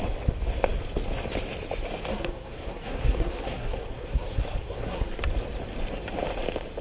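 Wind buffeting the microphone with a low, uneven rumble, over irregular rustling and crunching of footsteps through dry grass.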